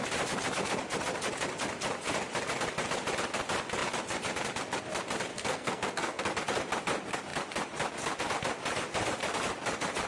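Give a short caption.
Batteria alla bolognese: a long chain of firecrackers strung along a rope at ground level, going off in a rapid, unbroken rattle of bangs. It starts suddenly as the chain is lit.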